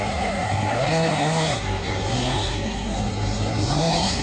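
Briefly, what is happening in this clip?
Two-stroke chainsaw cutting into a tree trunk, its engine pitch rising and falling over and over as the chain bites into the wood and frees up again.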